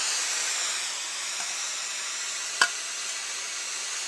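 Small handheld gas torch burning with a steady hiss. A single sharp click about three seconds in.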